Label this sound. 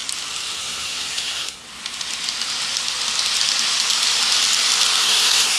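model train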